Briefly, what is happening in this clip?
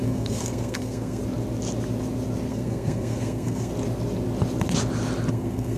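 Dog chewing and tugging at a plush toy: soft scattered mouthing and rustling.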